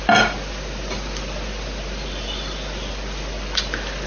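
A metal spoon clinks once against a dish about a third of a second in, a short ringing knock, followed by a faint tick near the end over a steady low hum.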